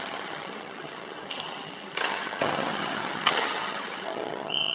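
Ice hockey play echoing in a rink: sticks and puck knocking sharply a few times, about two, two and a half and three and a half seconds in, over the hall's steady hiss. A short high steady tone sounds near the end.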